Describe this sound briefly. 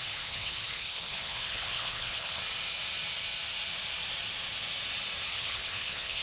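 Handheld angle grinder running against the steel stub axle of a truck's rear wheel hub: a steady hissing grind over the motor's whine.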